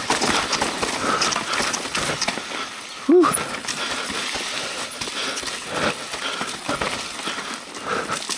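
Mountain bike clattering along a rough dirt trail: irregular knocks and rattles from the chain, frame and tyres over bumps. About three seconds in comes one brief, loud pitched sound that rises and then falls.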